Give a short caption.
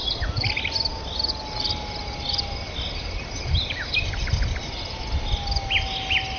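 Outdoor nature ambience: several small birds chirping and trilling throughout.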